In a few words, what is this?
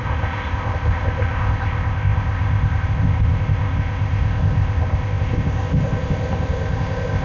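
train horn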